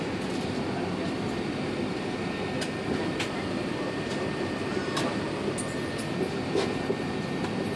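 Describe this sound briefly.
Steady cabin noise inside an Airbus A380 on the ground: an even rumble of the engines and air conditioning.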